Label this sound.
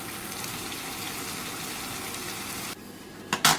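boiling water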